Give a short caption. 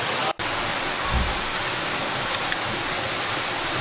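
Waterfall rushing steadily, an even hiss of falling water.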